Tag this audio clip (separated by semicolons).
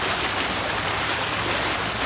constant; park; splash; water; Water-fountain